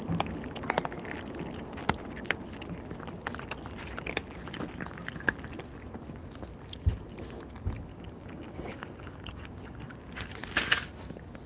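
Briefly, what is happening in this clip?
Cat crunching dry kibble right at the microphone: many small irregular crunches.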